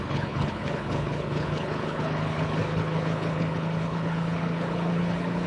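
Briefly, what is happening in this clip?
Super stock or pro stock pulling tractor's turbocharged diesel engine under load.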